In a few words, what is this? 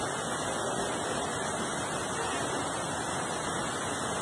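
rushing noise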